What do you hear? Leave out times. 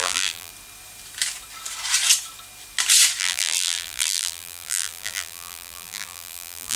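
Old laptop's disk drives seeking as Windows 95 shuts down: a dozen or so short scratchy clicks and rasps at irregular spacing over a faint steady whine.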